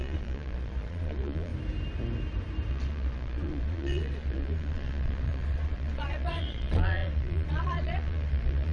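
Busy street noise: a steady low traffic rumble with a brief horn toot about two seconds in and scattered voices. A single sharp thump about seven seconds in, as the SUV's door is shut.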